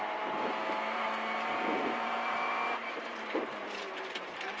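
Peugeot 206 RC rally car's 2.0-litre four-cylinder engine at steady high revs, rising slightly, heard inside the cabin with road noise. About two and a half seconds in, the engine note drops away as the throttle is lifted, leaving quieter running with a few short knocks.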